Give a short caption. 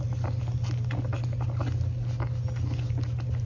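Week-old French bulldog puppies suckling at their mother's teats: a steady run of small wet smacking and clicking sounds, over a constant low hum.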